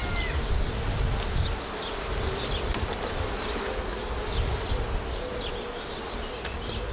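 A honey bee colony humming steadily from an open hive, with one sharp click about two and a half seconds in.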